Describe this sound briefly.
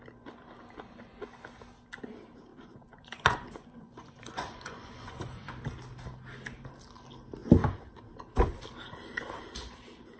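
Close-up chewing of a spicy fried chicken leg.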